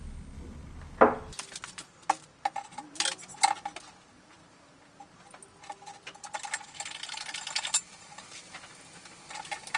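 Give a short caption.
Hand assembly of flat-pack furniture: metal drawer runners and screws clinking, clicking and scraping against particleboard panels as a screwdriver drives screws, in irregular bursts.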